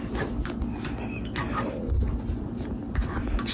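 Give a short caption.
Dog chewing on a chew bone: soft scattered clicks.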